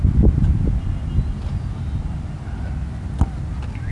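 Low, uneven rumble of wind on the microphone in open air, with a few faint knocks and one sharper knock a little before the end.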